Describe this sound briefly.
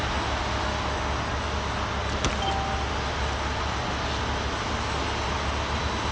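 Steady low rumble of a vehicle engine running nearby.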